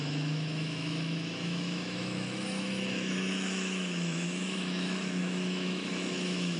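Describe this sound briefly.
International 1066 Super Farm pulling tractor's diesel engine running flat out under the load of the sled. Its pitch sags several times and partly recovers as the drag bogs it down.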